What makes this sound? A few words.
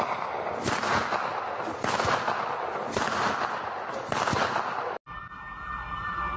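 siren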